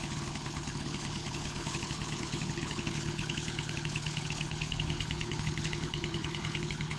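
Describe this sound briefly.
1971 Garelli Mofa 25 moped's 47 cc two-stroke single-cylinder engine idling steadily with a fast, even beat.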